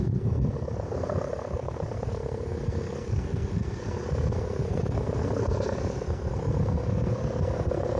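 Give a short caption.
Kite hummer (sendaren) on a large flying kite droning in the wind.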